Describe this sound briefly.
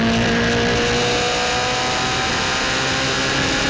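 Norma MC20F sports prototype's engine heard onboard, held at a nearly steady pitch in fourth gear through a long bend.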